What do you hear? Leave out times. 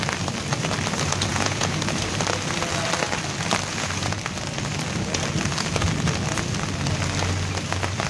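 Steady rain pattering on a broad banana leaf: a dense hiss of drops with many small separate taps.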